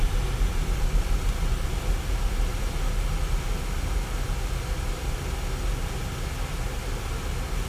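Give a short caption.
Inside a moving car on a snow-covered road.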